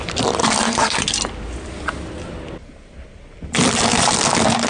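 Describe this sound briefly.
Car tyre rolling over and crushing small brittle objects on pavement.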